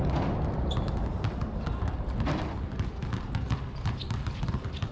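Several basketballs bouncing irregularly on an outdoor court, a hard slap at each bounce, over a steady low rumble.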